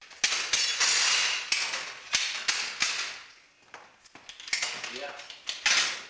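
Mechanical signal-box lever frame being worked: sharp metallic clicks and clanks of the levers and their catch handles, with a loud metallic clatter for about a second near the start and scattered knocks after it.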